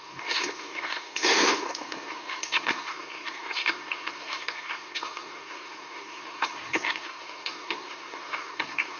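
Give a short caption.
Close-miked eating sounds of a person eating mul-naengmyeon, Korean cold noodles in broth.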